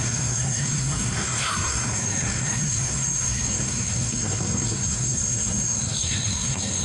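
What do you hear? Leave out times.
Forest ambience: a steady high insect drone over a low rumble.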